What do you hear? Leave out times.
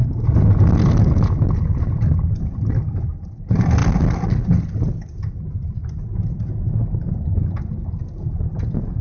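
Car driving on a gravel and dirt track, heard from inside the cabin: a steady low rumble of engine and tyres.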